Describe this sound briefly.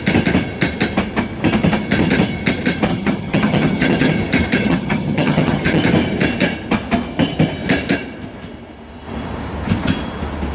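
CFR Călători class 41 electric locomotive sounding two horn blasts.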